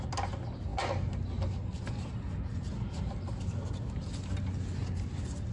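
Small parts being handled and fitted on a Honda GX200 carburetor: a few faint clicks with one sharper click about half a second in, over a low steady background hum.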